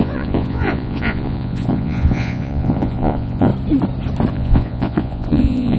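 Standard poodle puppies whining and yipping in short, wavering calls as they play, with scattered short clicks and rustles in between.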